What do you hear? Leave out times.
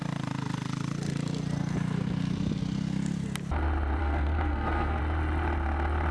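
Motocross motorcycle engines running.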